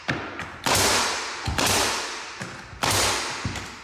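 Nail gun driving nails into wooden door casing: three sharp shots about a second apart, with smaller clicks between, each shot followed by a fading hiss.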